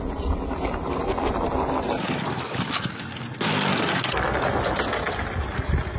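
Wooden remote-controlled model pickup truck rolling over rough concrete, its wheels crunching and clattering. The sound jumps louder about three and a half seconds in.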